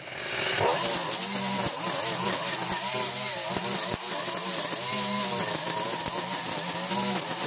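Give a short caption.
Petrol string trimmer (weed eater) running at cutting speed, its engine note wavering up and down as it works through grass.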